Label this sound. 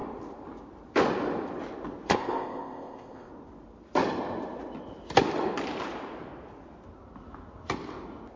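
tennis ball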